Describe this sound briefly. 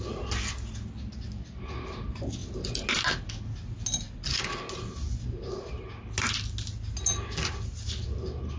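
Diagonal side cutters snipping the heads off wooden matchsticks: a run of crisp clicks.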